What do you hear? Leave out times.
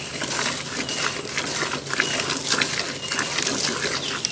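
Milk squirting by hand from a cow's teats into a steel bucket.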